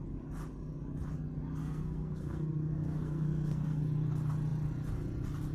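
A motor vehicle's engine running with a steady low hum, growing louder about one and a half to two and a half seconds in.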